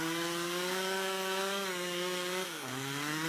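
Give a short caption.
Two-stroke chainsaw felling a dead tree.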